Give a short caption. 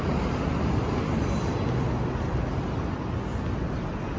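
Steady low rumble of urban background noise, with a faint low hum coming and going.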